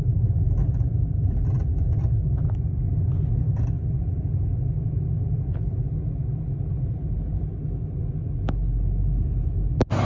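Steady low road and engine rumble inside the cabin of a small car driving along a highway, with a few faint clicks. About ten seconds in it cuts suddenly to a louder, hissing rush.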